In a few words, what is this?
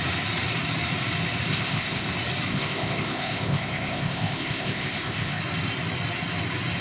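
exhaust fan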